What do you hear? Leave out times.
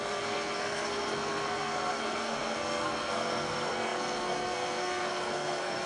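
Sun shade net yarn extrusion line running: a steady machine hum with several steady whining tones from its motors and drives.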